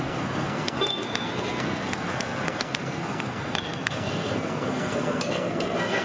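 Scrape and rattle of hot sand and corn being stirred in an iron pan with a perforated metal scoop, with scattered sharp clicks, over steady street traffic noise. A car horn sounds near the end.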